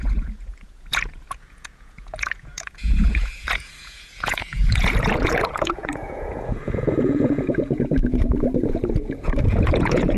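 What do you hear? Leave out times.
Water sloshing and gurgling around a dive camera.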